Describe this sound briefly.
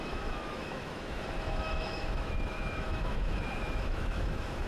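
Airbus A330-200 airliner with Rolls-Royce Trent 700 engines landing: a steady engine hum with a faint whine on approach.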